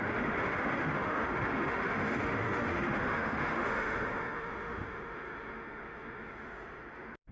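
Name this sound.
high-speed train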